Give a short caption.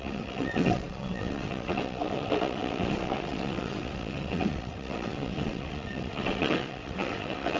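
Inside an electric train running at speed: a steady rumble of wheels on the rails, with repeated clicks as the wheels pass over rail joints.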